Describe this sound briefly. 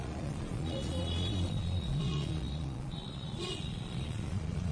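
Street traffic: a motor vehicle engine running close by.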